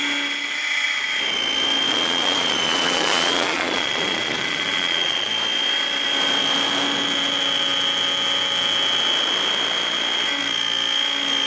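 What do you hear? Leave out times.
Trex 800 Trekker RC aircraft's motor and propeller in flight, picked up by the camera on the airframe: a steady high whine over a lower hum.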